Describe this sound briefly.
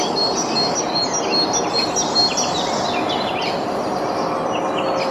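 Small birds chirping and singing in quick, repeated trills throughout, over a steady low rush of outdoor background noise.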